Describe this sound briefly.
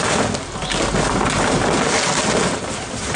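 Blue plastic tarpaulin rustling and crinkling in irregular bursts as it is pulled open and spread out by hand.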